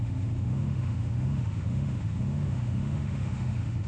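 Side-by-side UTV engine revving unevenly under load as the machine churns through a deep mud hole, stuck or nearly stuck, its pitch rising and falling several times.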